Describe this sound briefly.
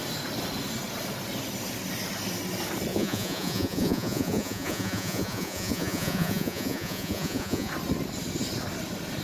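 Wind buffeting the microphone, mixed with handling noise, as the recorder is carried.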